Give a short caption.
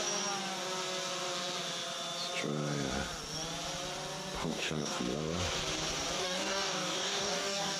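DJI Phantom 4 quadcopter's propellers buzzing overhead, a cluster of steady tones that drift up and down in pitch as the four motors change speed.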